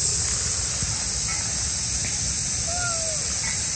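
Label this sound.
kitten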